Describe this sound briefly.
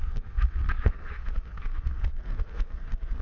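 Mountain bike riding down a rocky dirt trail: wind rushing over the microphone with a steady rumble, and constant rattling clatter and knocks from the bike over rocks and gravel.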